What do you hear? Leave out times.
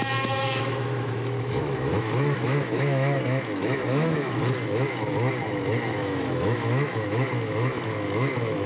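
Ski-Doo snowmobile engine running under the rider, its pitch rising and falling over and over as it pushes through deep snow.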